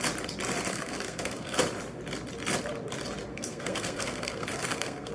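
Plastic cereal-box liner bag crinkling and crackling as it is tugged and pulled open by hand, a dense run of crisp crackles.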